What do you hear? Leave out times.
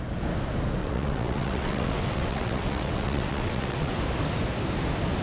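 Steady, loud rush of whitewater from the Muddy Fork of the Cowlitz River pouring through a narrow gorge.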